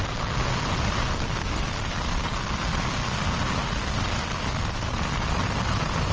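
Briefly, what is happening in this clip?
Storm wind buffeting a Fjallraven Abisko Lite 2 tent, heard from inside as a steady low rumble.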